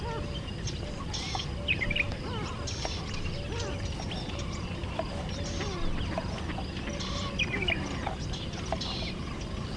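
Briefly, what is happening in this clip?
Birds chirping in rural outdoor ambience: many short, scattered calls over a steady background hiss.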